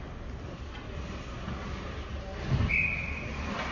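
Indoor ice rink ambience, a steady low noisy hum of the arena with skaters moving. About three seconds in there is a low thump, then a single short high-pitched whistle-like tone that fades within about half a second.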